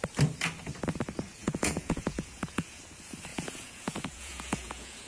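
Small wooden door on a pushcart being opened and handled: a quick series of knocks and clicks of wood and a metal hinge, loudest in the first two seconds and thinning out after that.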